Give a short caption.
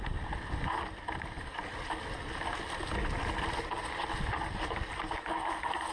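Carbon hardtail mountain bike running down a dirt singletrack: a steady rumble of tyres on the trail, with small knocks and rattles from the bike and wind buffeting the action camera's microphone.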